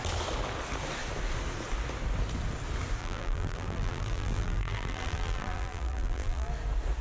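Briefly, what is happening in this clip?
Ice hockey skate blades scraping and carving across the ice, with wind rumble on the body-worn camera's microphone. Sharp clacks of sticks on puck and ice come throughout.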